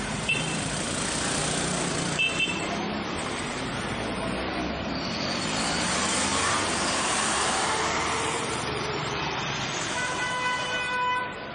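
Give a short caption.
Street traffic noise with car horns.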